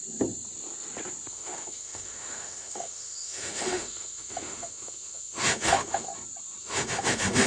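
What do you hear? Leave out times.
Hammer driving nails into a wooden roof frame.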